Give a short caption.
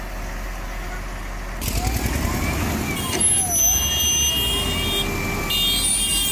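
Heavy diesel engines of a Hindustan 2021 wheel loader and a Tata 2518 tipper truck running as the loader tows the stuck truck out backwards on a rope.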